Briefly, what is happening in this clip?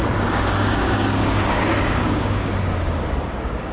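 A motor vehicle passing by on the street.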